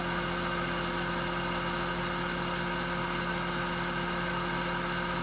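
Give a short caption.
An engine idling steadily aboard a moored fishing boat: a constant, unchanging hum with no revving.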